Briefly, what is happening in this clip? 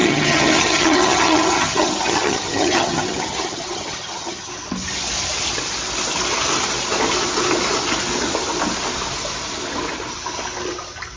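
1987–1993 American Standard Afwall toilet flushing through its flushometer valve.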